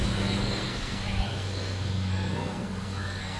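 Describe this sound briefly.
Quadcopter's electric motors and propellers buzzing in flight.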